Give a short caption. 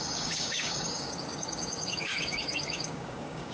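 Woodland songbirds singing.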